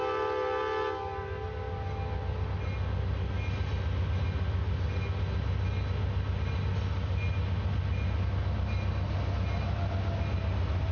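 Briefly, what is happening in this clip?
EMD SD70MAC diesel locomotive hauling a loaded coal train at slow speed: a deep, steady engine drone, with two horn blasts.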